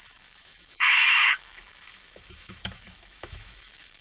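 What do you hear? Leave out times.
Barn owl calls.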